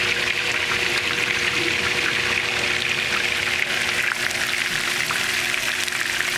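Flour-dusted shrimp shallow-frying in hot oil in a skillet: a loud, steady sizzle with many small crackles and pops, over a faint steady hum.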